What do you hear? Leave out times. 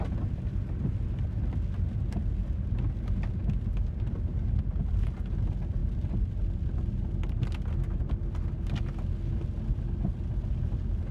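VW T4 campervan driving on a wet road, heard from inside the cab: a steady low rumble of engine and road noise, with a few light ticks scattered through it.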